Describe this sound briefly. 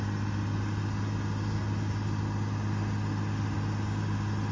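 Diesel road rollers working.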